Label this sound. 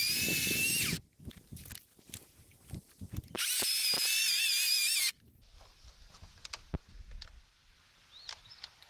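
chainsaw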